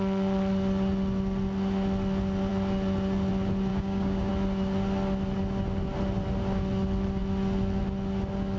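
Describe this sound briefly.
Stingray 500 collective-pitch quadcopter's motor and rotors droning at a steady pitch in flight, heard close up from on board.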